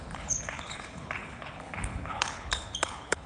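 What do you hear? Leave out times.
Table tennis rally.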